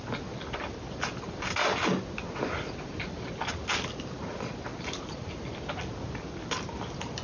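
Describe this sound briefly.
Close-miked chewing and biting of ramen noodles and vegetables: soft wet mouth clicks with crisp crunches here and there.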